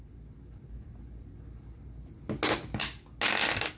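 Two dice rolled across a hard tabletop: quiet at first, then a few short clicks and a longer clatter in the second half.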